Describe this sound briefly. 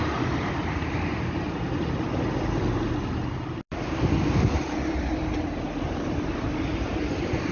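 Street traffic with a tram running along its track toward a stop, cars idling and passing alongside.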